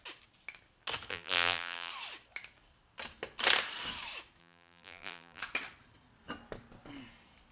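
Impact wrench on a car's wheel lug nuts, running in two short bursts about a second and three and a half seconds in. Scattered metallic clicks between the bursts come from the nuts being handled.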